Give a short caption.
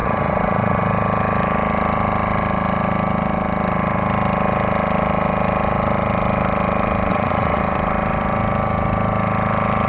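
Boat's outboard motor running steadily under way, a constant even drone that does not change in pitch or level.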